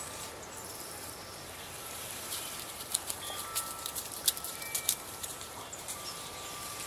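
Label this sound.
bird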